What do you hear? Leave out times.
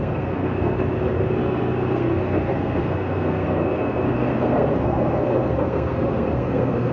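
Tokyu 8500 series electric train's motors and gears whining steadily down in pitch as it slows for a station, over rumble and rail clatter.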